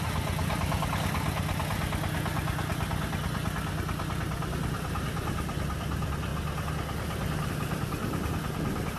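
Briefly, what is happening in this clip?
A công nông three-wheeled farm truck's 24-horsepower diesel engine running steadily as the truck drives along.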